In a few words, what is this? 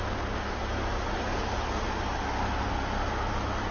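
motorcycle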